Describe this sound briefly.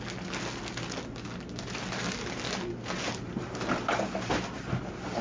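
Clear plastic poly bags crinkling and rustling as bagged jeans are lifted and shuffled inside a cardboard box.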